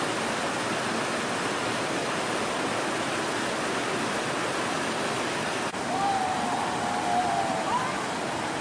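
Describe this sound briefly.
River rapids and small waterfalls rushing over rock.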